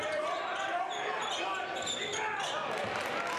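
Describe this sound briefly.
Basketball dribbled on a hardwood gym floor during live play, with voices of players and spectators going on throughout, echoing in a large hall.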